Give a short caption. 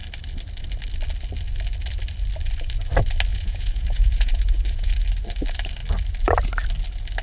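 Underwater ambience picked up by a camera in a waterproof housing: a low muffled rumble under a constant crackle of small clicks, with a few louder knocks.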